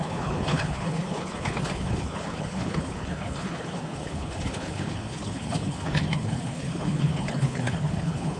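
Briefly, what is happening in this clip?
Miniature ride-on train running along its backyard track.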